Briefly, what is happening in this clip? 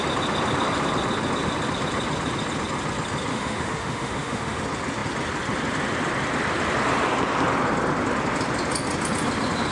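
Vintage tractor engine running steadily.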